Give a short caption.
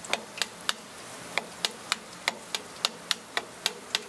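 A flat blade tapping and pressing on a plastic cutting board while fish-cake paste is shaped around a skewer.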